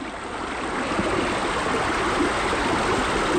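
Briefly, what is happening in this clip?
Steady rushing water of a waterfall spilling into a pool.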